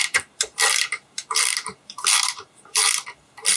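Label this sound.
ratchet wrench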